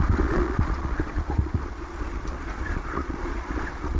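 Bicycle and its mounted camera rattling and knocking over a rough path, irregular knocks bunched in the first second, over steady tyre and wind noise.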